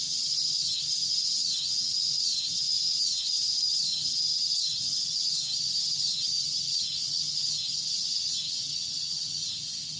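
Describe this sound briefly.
Insects calling outdoors.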